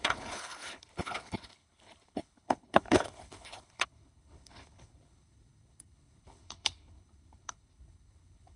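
Intermittent crinkling and rustling of objects being handled, with several sharp clicks and taps; the loudest cluster comes two to three seconds in, and sparser ticks follow.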